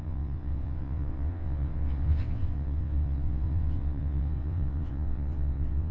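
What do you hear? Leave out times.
Low rumble of road and engine noise inside a moving car.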